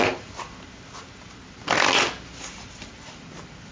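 Tarot cards being shuffled: two short riffling bursts, one at the start and another about two seconds in.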